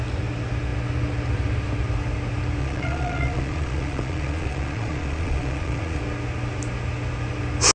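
A steady low mechanical hum with a fainter tone above it. About two and a half seconds in comes a brief faint high-pitched squeak, and the hum cuts off with a sharp click near the end.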